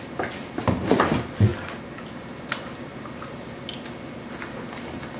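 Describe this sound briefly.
Plastic spring clamps being handled and set onto a leather knife sheath.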